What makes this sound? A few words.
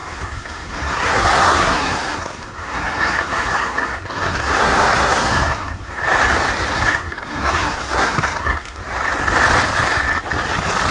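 skis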